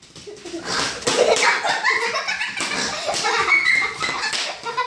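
Bubble wrap popping under stamping feet in quick, irregular snaps, mixed with young children giggling and squealing.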